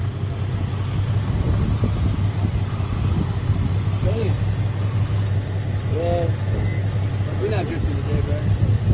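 Nissan 350Z's 3.5-litre V6 idling with the hood open, a steady low hum. A few short, faint voice-like sounds come and go over it in the second half.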